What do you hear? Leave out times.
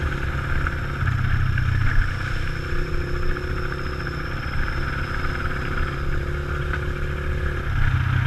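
Dirt bike engine running at trail speed. Its note drops and picks up again several times as the throttle is eased and reopened, with a few knocks and rattles from bumps in the trail.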